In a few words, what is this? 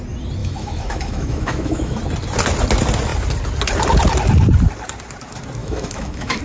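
pigeon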